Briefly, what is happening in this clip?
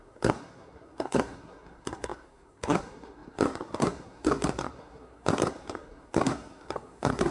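A 30 mm, 75-shot Redheat Willow fireworks cake firing, a rapid series of sharp bangs shot after shot.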